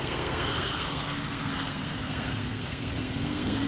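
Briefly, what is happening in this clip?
Street traffic: the steady rumble of vehicle engines passing.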